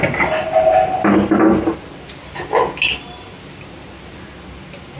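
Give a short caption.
Intermittent clinks and knocks of steel kitchen utensils, a few separate short clatters with brief ringing, as spices are handled off to the side of the stove.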